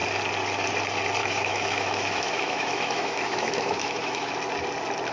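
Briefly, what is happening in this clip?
Steady hum and hiss from an electric hob with a wok of masala cooking gently on low heat.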